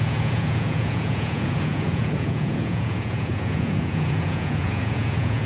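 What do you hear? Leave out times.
Steady low drone of a tugboat's diesel engines under way.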